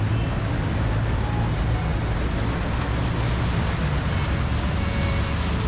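Volvo B8R coach driving through heavy rain on a flooded highway: a steady rush of tyres on standing water and rain, over a low road and engine rumble.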